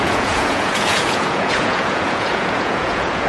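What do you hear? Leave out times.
Creek water rushing steadily over rocks, with a few faint short clicks.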